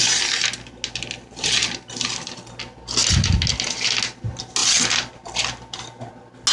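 Dry kibble and scrambled egg being stirred in a metal pan: irregular scraping and rattling strokes, with two louder clanks near the end.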